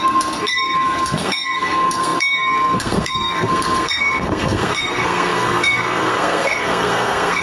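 Amtrak train's old-style pneumatic air bell ringing steadily, a little under one strike a second, as the train departs, over the rumble of passenger cars rolling past. The bell strikes grow fainter near the end.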